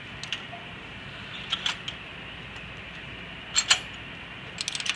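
Small metal clicks and light knocks as a sample magazine is fitted onto its leading pin inside a mass spectrometer's source housing. There is a sharp double click about four seconds in and a quick run of small clicks near the end, over a steady low hum.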